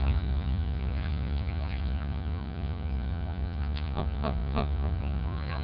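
Young ducks swimming, with a few soft, short duck calls about three and a half to four and a half seconds in, over a steady low rumble and faint water sounds.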